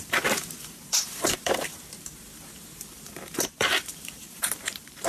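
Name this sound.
slime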